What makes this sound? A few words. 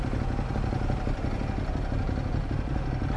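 motorcycle engine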